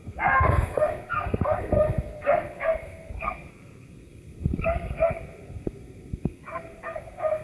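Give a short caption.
Hunting dogs yelping and baying while driving a rabbit: a run of short, broken yelps.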